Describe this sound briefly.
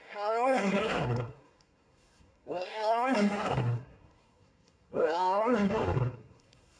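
Male lion roaring in a bout.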